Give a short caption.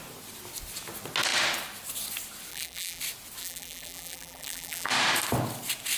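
Handling noise from canvas watch straps with metal buckles being worked in the hands: small clicks and rubs.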